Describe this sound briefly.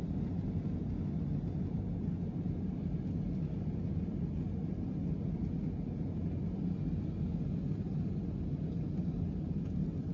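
Steady low rumble of an Airbus A320neo's jet engines and rushing air, heard from inside the passenger cabin in flight.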